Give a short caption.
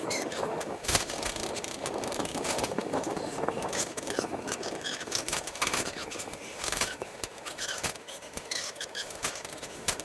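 Irregular light clicks and knocks of metal pieces being handled on a light-gauge steel frame, with faint high chirps in between.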